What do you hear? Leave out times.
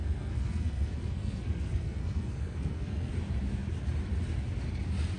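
Covered hopper cars of a Norfolk Southern freight train rolling over a grade crossing: a steady, low rumble of steel wheels on rail.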